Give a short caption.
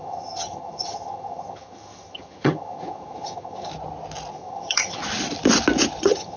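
Small plastic containers being handled and opened by hand: scattered plastic clicks, taps and rustles.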